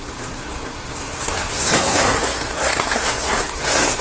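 Foil helium balloon being handled and crinkled, then a rushing hiss that grows louder about halfway through as helium is drawn from its neck by mouth.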